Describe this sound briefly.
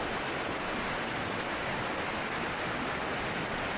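Steady rush of a mountain stream.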